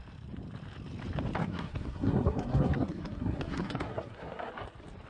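YT Industries Capra AL Comp mountain bike descending a loose gravel and rock trail at speed: tyres running over stones with many sharp clicks and knocks from the bike, and wind on the microphone. It is loudest about halfway through.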